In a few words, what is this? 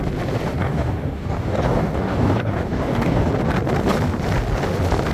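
wind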